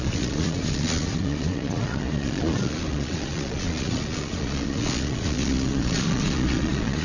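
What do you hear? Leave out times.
Steady low rumble and hum of store background noise.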